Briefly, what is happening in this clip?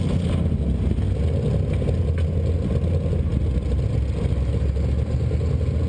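Supermodified race car engines running on the oval, their pitch rising and falling over and over as they go past.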